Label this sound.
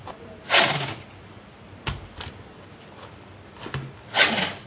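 scraping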